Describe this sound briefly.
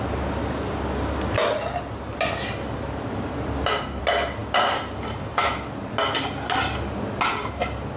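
A spoon knocking and scraping against a serving plate and a metal cooking pot as chicken masala is spooned over boiled rice.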